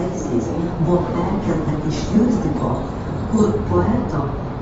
a viewpoint (33 meters in height) on one of the two St. Apostle Matthew church tower